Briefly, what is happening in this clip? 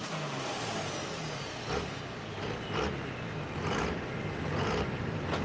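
A light pro stock pulling tractor's 466 cubic inch, 1600 horsepower engine at full throttle under load, dragging a 40,000 lb weight-transfer sled.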